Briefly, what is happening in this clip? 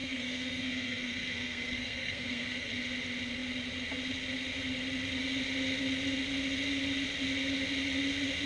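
Hang glider in flight: wind rushing past the wing-mounted camera.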